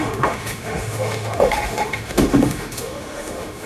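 Trading cards being picked up and handled close to the microphone: a few light clicks and taps as the cards are knocked together and set down, with faint talking in the background.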